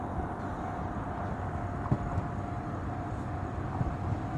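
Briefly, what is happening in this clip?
KiRo 185-series diesel railcar train approaching and pulling into a station.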